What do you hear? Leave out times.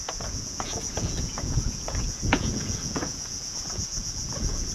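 Steady high-pitched drone of an insect chorus, unbroken throughout.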